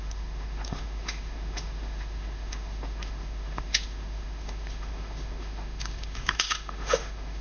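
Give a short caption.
Close-up eating sounds: chewing and biting on spicy sea snails.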